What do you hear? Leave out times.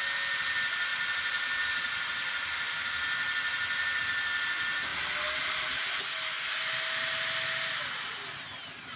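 Magnetic drill press with an annular cutter, drilling through a steel beam: a steady motor whine under load.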